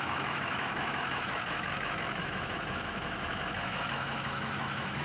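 2005 Ford F-250 pickup's engine idling steadily, with a constant low hum under an even running noise.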